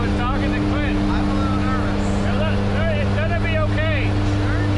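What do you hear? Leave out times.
A jump plane's engines and propellers drone steadily, heard from inside the cabin, with unclear voices of the passengers over the noise.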